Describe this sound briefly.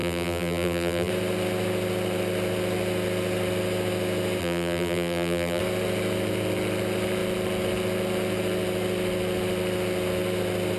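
Powered parachute's engine and propeller running steadily at cruise in flight, heard from the pilot's seat.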